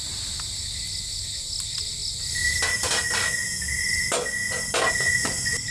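Steady, high-pitched chorus of night insects. From about halfway a second, lower insect trill joins in, along with a run of sharp knocks and cracks from dry firewood sticks being handled and broken.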